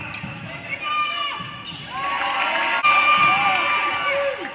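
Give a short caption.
Live game sound in a gymnasium: a basketball being dribbled on the hardwood court under players' and spectators' shouting. Several short louder bursts of crowd noise come through.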